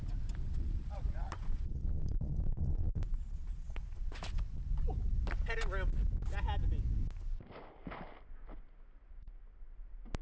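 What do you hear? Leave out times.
Wind rumbling on the microphone.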